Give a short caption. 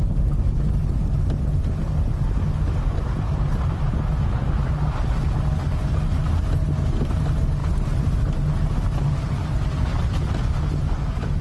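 Steady, loud low rumble of a small car driving down a gravel dirt road, heard from inside the car: tyre and road noise with wind on the microphone and scattered light clicks.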